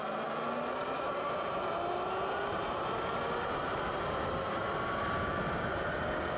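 A 72-volt Sur-Ron electric dirt bike's motor whining under hard acceleration, its pitch climbing steadily, over a steady rush of wind noise.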